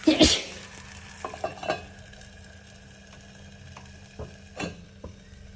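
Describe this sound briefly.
Coconut being grated in the kitchen: irregular rasping scrape strokes with small clicks and clinks.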